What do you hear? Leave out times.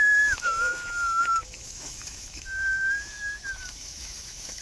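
A person whistling three long, clear held notes.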